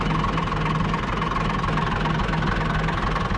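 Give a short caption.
Farm tractor's diesel engine idling steadily, heard close beside its upright exhaust stack.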